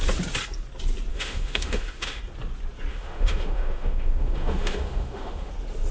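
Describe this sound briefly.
Jeep Wrangler driving slowly over a rough, icy, rocky track: a steady low rumble from the vehicle, with scattered short knocks and crunches from the tyres and suspension.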